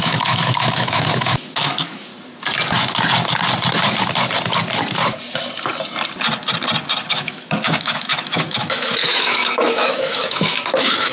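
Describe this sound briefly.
Kitchen prep sounds: a chef's knife cutting through a block of ham onto a wooden cutting board, with scattered knocks of the blade on the board.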